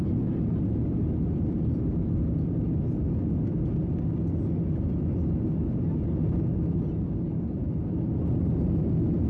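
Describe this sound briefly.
Airbus A319 cabin noise at takeoff thrust: a loud, steady, deep rumble of the jet engines and airflow as the plane lifts off the runway and climbs away.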